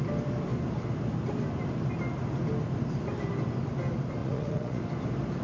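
A steady low rumble at an even loudness, with a few faint, brief higher tones over it.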